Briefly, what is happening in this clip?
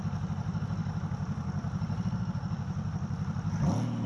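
Supercharged 2000 Honda Valkyrie's flat-six engine heard from the rider's seat.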